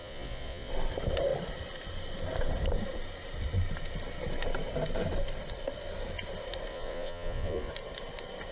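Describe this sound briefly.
Muffled underwater sound from a camera moving through the water.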